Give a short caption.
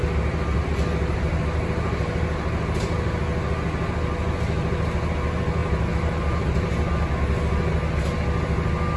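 Steady machinery hum with a few held whining tones over it and a couple of faint clicks.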